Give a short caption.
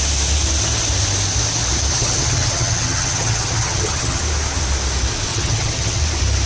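Steady rushing outdoor noise with an uneven low rumble underneath and no distinct events.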